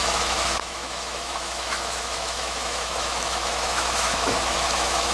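Soy-and-syrup sauce bubbling and sizzling steadily in a wok as sweet potato stems braise on very low heat. A single sharp click comes about half a second in.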